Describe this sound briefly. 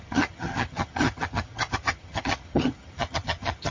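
Metal putty knife spreading and scraping wood filler into cracks in old painted wooden boards: quick repeated scratching strokes.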